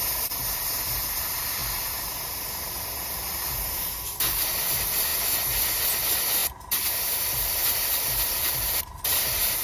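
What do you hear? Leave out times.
Gravity-feed airbrush spraying paint.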